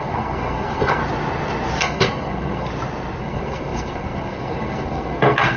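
Small hard objects being handled and set down on a table: a few light clicks and knocks, with a louder cluster of them about five and a half seconds in.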